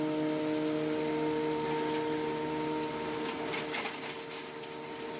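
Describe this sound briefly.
Model 198 5.3 hp single-phase electric hammer mill running steadily while it grinds wood sawdust and chunks through its fine 2 mm screen, giving a steady hum over a rushing hiss.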